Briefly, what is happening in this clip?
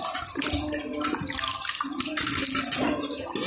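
Thick chicken curry being poured and scraped out of a metal pot onto rice in an aluminium pot: wet gravy plopping and slopping, with many sharp clicks and scrapes of metal on metal.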